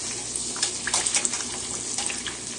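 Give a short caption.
Fish fillets coated in flour and semolina sizzling in hot oil in a frying pan.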